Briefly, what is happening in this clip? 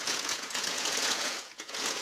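Dry pancit canton noodles crackling and rustling as handfuls are pulled apart and dropped into a wok.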